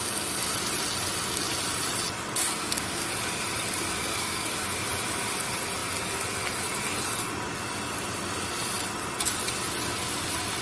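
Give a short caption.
Beef sizzling as it sears in a hot stainless steel pan: a steady hiss with a few light clicks of metal tongs on the pan as the meat is turned.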